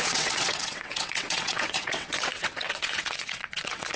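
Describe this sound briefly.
A clear plastic piping bag crinkling as it is handled.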